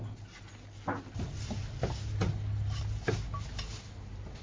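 A Chinese cleaver knocking on a thick round wooden chopping block as marinated goose is chopped: about seven sharp knocks in three seconds, over a steady low hum.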